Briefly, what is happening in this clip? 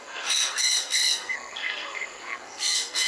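Mixed chorus of tropical forest birds calling: assorted chirps, whistled glides and trills over a steady high background hiss.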